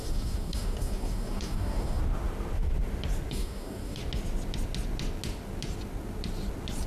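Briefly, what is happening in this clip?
Chalk writing on a blackboard: a string of quick taps and scratches as the chalk stick forms letters.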